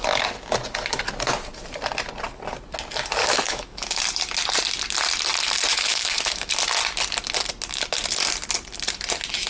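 Crinkling and tearing packaging: a cardboard flap on a toy box being pulled open, then a purple foil blind bag crackling as it is handled and torn open at its notch. The crinkling is densest in the second half.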